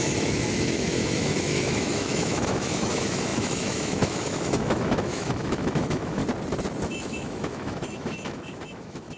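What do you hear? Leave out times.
Small motor scooter engines running as a group rides along, their pitch rising and falling.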